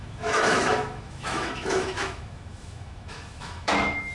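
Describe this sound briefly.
Knocks and clanks of a steel wall frame being handled.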